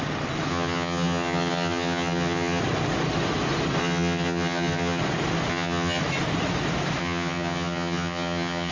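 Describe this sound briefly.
Intercity coach's diesel engine idling steadily, with traffic and motorcycles passing.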